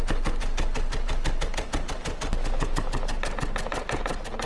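Chef's knife rapidly mincing onion on a wooden cutting board: an even run of quick blade knocks on the wood, about ten strokes a second.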